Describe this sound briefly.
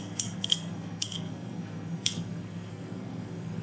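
Plastic wrapping crinkling as a pair of checkered aluminum pistol grip panels is unwrapped.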